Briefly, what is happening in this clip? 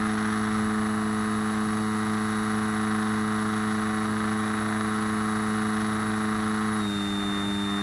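Dancing Wings FPV Spanner's motor and propeller in flight, heard from the plane's onboard camera: a steady hum over a hiss.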